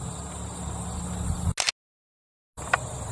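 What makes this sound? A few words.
outdoor ambience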